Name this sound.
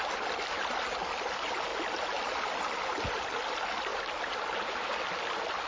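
flowing water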